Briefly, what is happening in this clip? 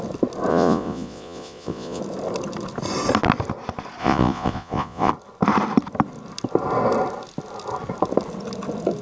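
Scuba diver breathing through a regulator underwater.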